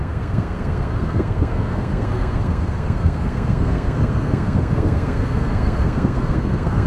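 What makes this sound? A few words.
car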